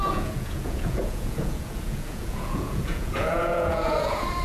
Ispagnac, France - The sheephorn
Henceforth, habitual sheep yellings, because of the missing lambs.
4 March 2015